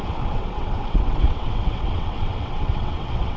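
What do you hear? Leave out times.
Motorcycle riding in road traffic: engine and road noise under a steady low wind rumble on the action camera's microphone.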